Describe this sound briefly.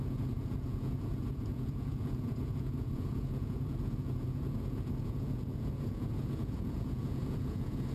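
Dirt-track modified race car's V8 engine idling steadily, heard from inside the cockpit.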